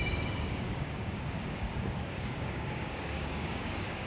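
Steady low rumble and hiss of background noise, with a brief high-pitched tone in the first second.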